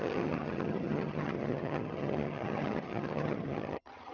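Coastguard search-and-rescue helicopter lifting off close by, a dense steady rotor and turbine noise with wind on the microphone. It cuts off suddenly about three and a half seconds in, and a steady, loud train horn takes over.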